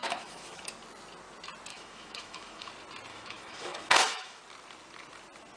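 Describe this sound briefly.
Small clicks and handling noises from a hot glue gun and fabric as elastic is glued onto a felt hat.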